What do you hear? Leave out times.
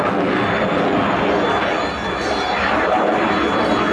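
A Dassault Rafale fighter's twin jet engines making loud, continuous jet noise as it manoeuvres through its display.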